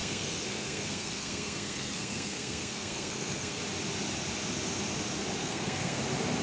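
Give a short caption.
Steady rushing hiss of an electro-galvanizing wire line running, with liquid pouring from flexible hoses into the plating tanks over the moving wires, and a faint machine hum underneath.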